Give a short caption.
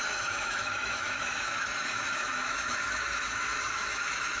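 Wheeled walk-behind 7 hp brush cutter running steadily under load as it cuts through tall grass, its engine and blade giving a constant high whine over a rushing noise.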